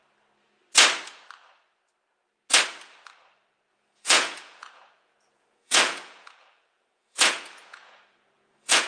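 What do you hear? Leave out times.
Smith & Wesson M&P15-22 pistol firing .22 LR in slow semi-automatic fire.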